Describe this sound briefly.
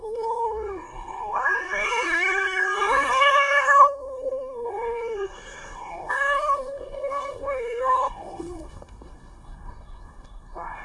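Two domestic cats, a brown tabby and an orange-and-white cat, caterwauling at each other in a territorial standoff. Two long, drawn-out yowls with wavering pitch come first.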